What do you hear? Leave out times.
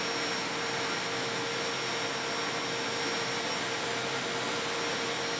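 Metal lathe running at a steady speed while a tool cuts a cast iron ring: an even whir carrying a constant whine.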